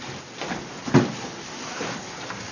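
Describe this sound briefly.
Scattered knocks, scrapes and rustles as tall fabric-covered scenery panels are turned around by hand.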